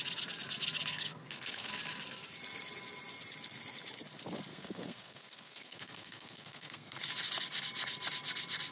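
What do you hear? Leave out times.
Sandpaper rubbed back and forth by hand over the orange plastic chain cover of an old Husqvarna chainsaw, a continuous rasping made of quick, even strokes.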